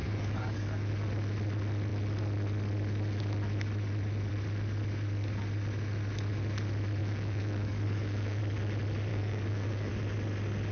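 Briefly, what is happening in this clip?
Airliner cabin noise during the climb after takeoff: a steady, loud rush of engine and airflow noise over a constant deep hum.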